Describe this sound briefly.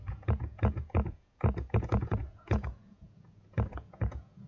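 Typing on a computer keyboard: quick, uneven runs of key clicks.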